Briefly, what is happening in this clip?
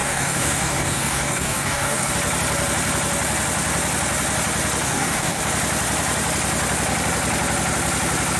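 Large log bandsaw running steadily as it saws lengthwise through a giant teak log.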